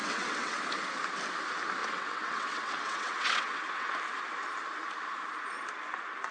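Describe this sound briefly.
Steady rushing background noise.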